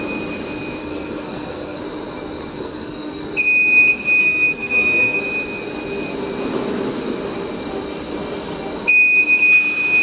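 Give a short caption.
Motorised mobile pallet racks rolling along their floor rails.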